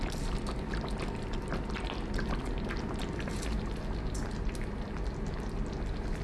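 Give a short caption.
Meat and mushroom stew simmering in a stainless-steel casserole, with a steady stream of small bubbling pops.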